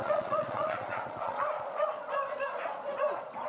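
A pack of hunting dogs barking and yelping together in a dense, continuous clamour, many overlapping voices, baying at a wild boar they have brought to bay.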